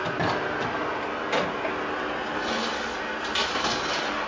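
Kitchen clatter: three sharp knocks and clanks of metal equipment, the loudest about half a second in, over the steady hum of kitchen ventilation.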